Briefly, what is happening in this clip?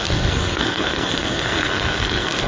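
Golden trout grilling in a wire basket over hot charcoal: a steady sizzle with a few sharp crackling pops from the coals.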